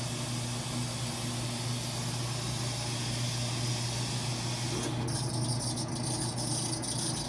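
Laundromat machines running: a steady, loud, low machine hum. A higher hiss joins about five seconds in.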